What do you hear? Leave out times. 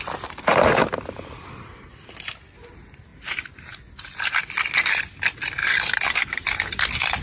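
Handling noise.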